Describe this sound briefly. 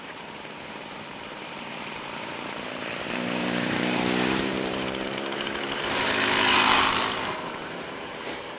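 Small two-stroke auxiliary engines of motorized bicycles running as riders pass close by one after another.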